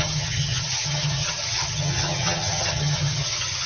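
Minced meat sizzling steadily in a frying pan on a gas hob, with a low hum underneath.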